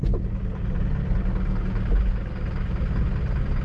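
Car engine idling steadily, heard from inside the cabin, with a brief click just after the start.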